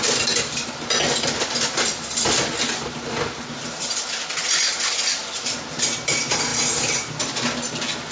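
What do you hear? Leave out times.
Peas frying in olive oil in a pan, a steady sizzle, with clinks and clatter of dishes and utensils.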